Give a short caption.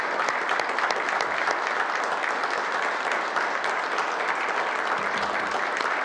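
Sustained applause from the members of a legislative chamber: many hands clapping steadily at once, without a break.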